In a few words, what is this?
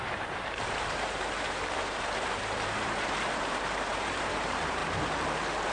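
noise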